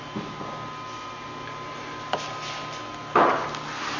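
Bedini-Cole window motor running with a steady whine and low hum from its switching coils. A few light knocks sound through it, and a louder knock comes about three and a half seconds in.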